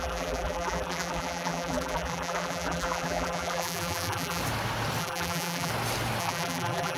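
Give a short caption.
Shallow river water rushing over stones in a steady hiss.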